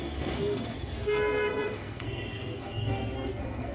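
Background murmur of voices over a low rumble, with a short, loud horn-like toot about one and a half seconds in and a fainter high-pitched tone just after.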